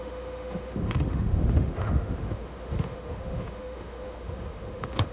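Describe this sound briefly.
Handling and walking noise on a VHS camcorder's microphone as it is carried around a parked car.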